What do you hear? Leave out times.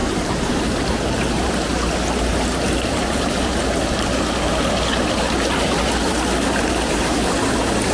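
Water streaming steadily from rows of small jets in overhead pipes and splashing into abalone aquaculture tanks.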